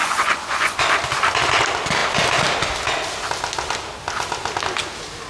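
Running footsteps crunching through dry leaves, with heavy panting. Paintball markers pop in quick strings now and then, the last one near the end.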